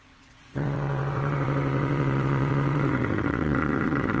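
A bare 4-inch subwoofer driver playing a 44 Hz sine tone at high excursion: a loud low hum rich in overtones that starts abruptly under a second in, then turns rougher and buzzier about two seconds later.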